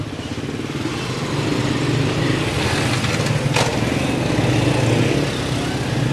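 Small motorcycle engines running at low speed, a steady drone that grows louder from about one and a half seconds in as a second motorcycle passes close by. A single sharp tick about three and a half seconds in.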